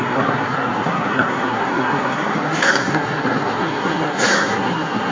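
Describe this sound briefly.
Running noise of a JR 701 series electric local train heard inside the carriage: a steady rumble of wheels on rail with faint steady tones.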